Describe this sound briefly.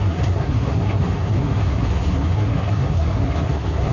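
Thick, spicy chicken stew bubbling as it simmers in a pan, over a steady low rumble, with a wooden spatula stirring now and then.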